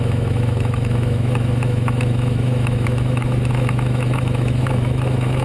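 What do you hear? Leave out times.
ATV (four-wheeler) engine running at a steady, unchanging pitch while the quad cruises along at an even speed, with a dense crackle of noise over it.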